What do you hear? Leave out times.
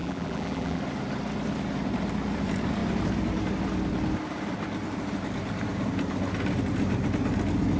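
A motor engine running steadily, a low drone with a constant hiss over it. The level changes abruptly a few times, like cuts between takes.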